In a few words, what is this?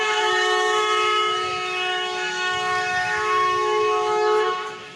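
train horn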